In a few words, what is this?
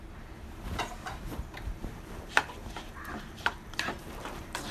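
stirring spatula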